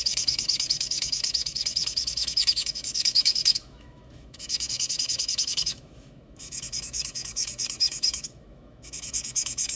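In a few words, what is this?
marker pen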